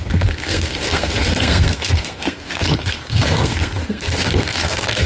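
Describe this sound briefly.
Plastic courier mailer bag crinkling and crackling irregularly as hands grip and pull at it to tear it open; the plastic is tough and stretchy.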